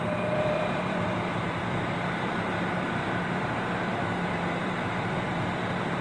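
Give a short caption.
Subway train standing in the station, giving a steady electrical hum and rumble.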